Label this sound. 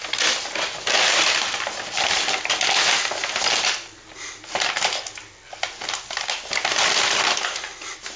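paper bag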